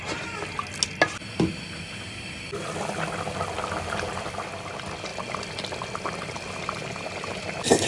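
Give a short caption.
Cooking sounds in three parts. First, water poured into a pot of sizzling duck curry.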